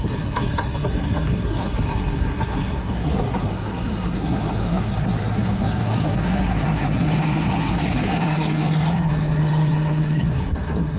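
A vehicle engine running with a steady low hum that grows louder through the middle and eases off near the end.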